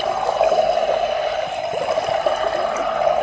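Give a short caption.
Water heard through a submerged camera: a steady rushing of water.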